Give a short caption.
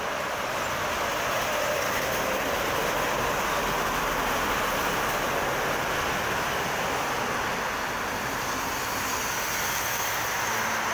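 Road traffic on a multi-lane road below: a steady hum of tyres and engines that swells several times as cars go by.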